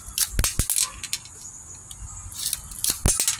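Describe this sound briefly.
Daisy Buffalo Bill lever-action BB gun being worked with the muzzle pointed down: sharp metallic clicks and rattles from the hammer and lever as BBs are shaken out.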